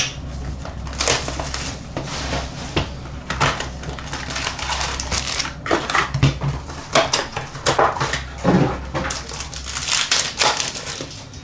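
A 2015-16 Upper Deck SPx hockey card box being opened and its foil-wrapped packs handled and set down: irregular rustling, crinkling and light taps, some sharper clicks clustered in the second half.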